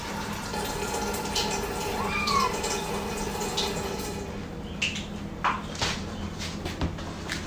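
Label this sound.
cat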